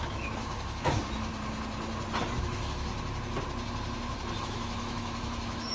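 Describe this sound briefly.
International ACCO side-loader garbage truck running while its arm lifts and empties a wheelie bin.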